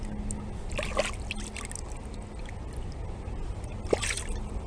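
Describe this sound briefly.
Shallow stream water trickling steadily, with splashes now and then as hands work a trout in the water.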